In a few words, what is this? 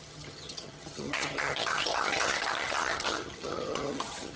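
applause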